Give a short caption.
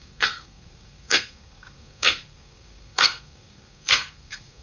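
Old slime peeling away from a plastic tub.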